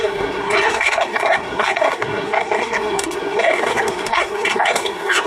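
Many short, high-pitched squeaking chirps, several a second, each gliding up and down in pitch, over a steady low hum.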